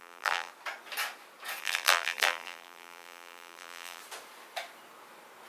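Metal ear-cleaning tools clinking against each other and the tool tray as they are handled: a quick run of sharp clinks and knocks over about two seconds, then two lighter ones.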